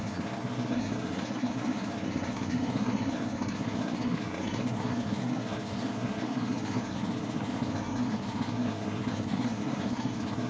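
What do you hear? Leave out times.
Fishing boat's engine running at a steady, even drone.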